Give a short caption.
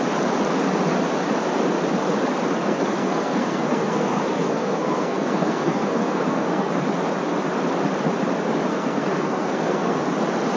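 Shallow river running fast over stones, a steady rush of water.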